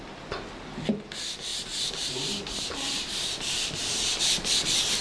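A board eraser wiping marker writing off a whiteboard, scrubbing back and forth in quick strokes, about four a second, from a little over a second in. A couple of light knocks come just before.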